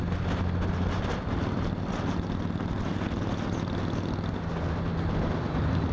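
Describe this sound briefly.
Honda Valkyrie F6C motorcycle's flat-six engine running under way, its pitch shifting up and down several times as speed changes.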